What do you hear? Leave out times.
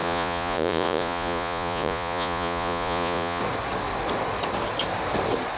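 Heavy rain pouring steadily, with scattered light clicks of chopsticks and a spoon against the bowl.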